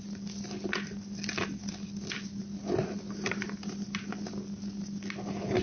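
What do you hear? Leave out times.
Balls of gym chalk being crunched and crumbled between the fingers: irregular dry crackles and snaps, with crumbs pattering onto a heap of crushed chalk. A steady low hum runs underneath.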